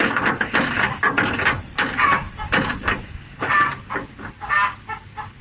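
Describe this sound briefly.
Hand socket ratchet clicking in runs of strokes as the radiator mounting bolts are tightened.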